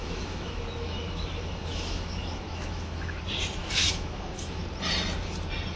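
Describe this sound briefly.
Young blue Fischer's lovebirds giving a handful of short, raspy chirps, scattered and spaced apart, over a steady low background hum.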